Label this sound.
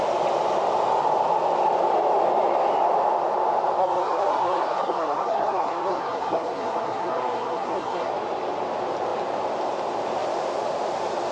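wind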